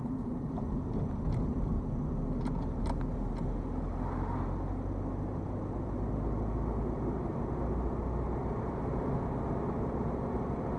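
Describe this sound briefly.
Steady engine hum and tyre-on-road noise inside a moving car's cabin at around 30 mph.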